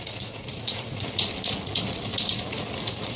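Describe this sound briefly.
Water running from a bathtub tap and splashing off a small board held in the stream into the tub.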